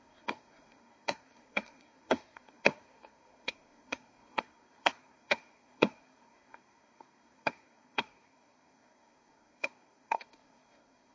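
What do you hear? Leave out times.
Wood being chopped.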